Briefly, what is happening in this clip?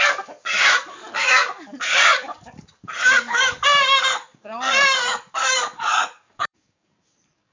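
Chicken squawking loudly in a long run of short, harsh calls.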